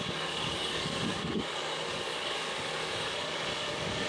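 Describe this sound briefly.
Kubota DC-70 Plus combine harvester's diesel engine running steadily as the machine drives toward the listener on its rubber tracks, growing slightly louder.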